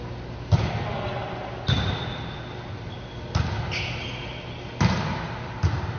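Volleyball being hit back and forth in a rally: five sharp smacks of hands and arms on the ball, echoing in a large gym hall, with a few short high squeaks between them.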